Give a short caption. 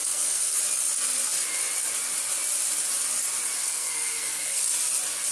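Vacuum cleaner running with an electric power nozzle fitted, its motorised brush head adding to the noise of the suction; a steady rushing sound with a faint wavering whine.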